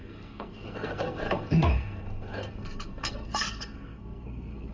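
Broken glass of a vacuum tube's envelope scraping and clinking as shards are worked loose by hand from around the tube's base, with several sharp clinks about halfway through.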